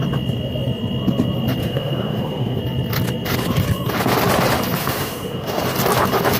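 Plastic packaging rustling and crinkling as it is handled, with a few small clicks. The loudest rustling comes about four to five and a half seconds in, with a shorter burst near the end.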